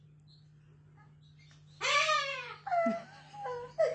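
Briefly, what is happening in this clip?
White cockatoo screeching.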